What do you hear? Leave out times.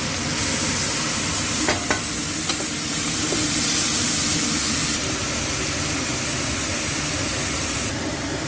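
Sliced onions sizzling in hot oil in a frying pan, stirred with a wooden spatula, with a few sharp taps of the spatula against the pan. A steady low hum runs underneath.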